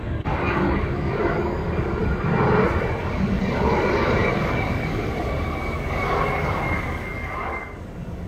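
Four-engine Boeing 747 freighter's jet engines on low final approach, a loud roar with a steady high whine. It comes in abruptly about half a second in and cuts off about seven and a half seconds in, leaving a quieter jet rumble from the next approaching airliner.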